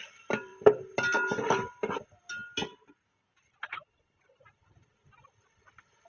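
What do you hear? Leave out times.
A metal spoon stirs and scrapes against a stainless steel pot of beef and masala, with the frying food sizzling under it. The scraping comes in bursts.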